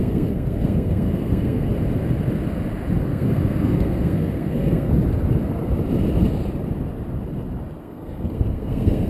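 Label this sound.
wind noise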